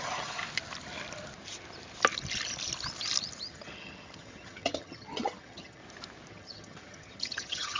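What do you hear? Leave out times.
Wooden spatula stirring wet meat in a clay pot, with liquid sloshing and a few sharp knocks against the pot.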